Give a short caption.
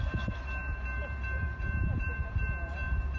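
Railroad crossing warning bell ringing steadily as the crossing signals activate, over a steady low rumble.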